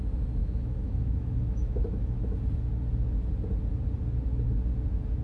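Steady low hum and rumble: a continuous background ambience drone.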